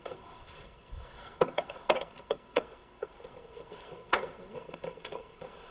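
Scattered small clicks and taps of hands working a wire into a terminal on a furnace fan module's control board. The loudest click comes about four seconds in, over a faint steady hum.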